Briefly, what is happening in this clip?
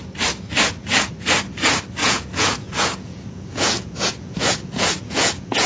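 Stiff-bristled hand scrub brush scrubbing back and forth over a wet, muddy rug.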